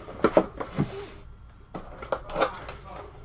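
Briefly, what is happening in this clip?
Hands handling a cardboard trading-card box, sliding and prying at its box and sleeve: scattered light clicks, scrapes and rustles of card stock, in short clusters.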